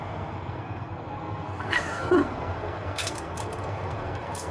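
Crisp potato chips crunching as they are bitten, a few sharp crackles about three seconds in and again near the end, over a steady background hiss. A brief voice-like sound comes about one and a half seconds in.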